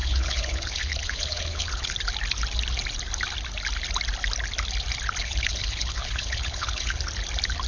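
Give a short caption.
Stream water pouring over the edge of a small concrete weir, a steady splashing rush.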